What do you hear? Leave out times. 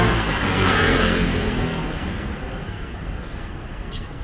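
City street traffic.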